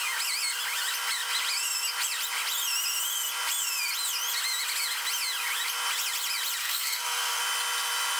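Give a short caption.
Right-angle air die grinder with a 3M abrasive pad running against an aluminum boat propeller, scrubbing paint off around a crack. Its whine wavers up and down in pitch as the pad loads and unloads on the metal.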